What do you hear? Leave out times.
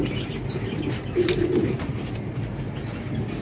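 Domestic pigeons cooing over and over in low warbling phrases, with scattered clicks and wing flaps as birds come in to land at the loft.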